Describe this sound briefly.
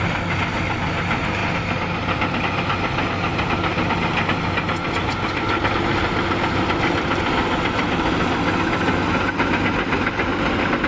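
Crawler bulldozer's diesel engine running steadily under load while it pushes soil with its blade, with the steel tracks clattering.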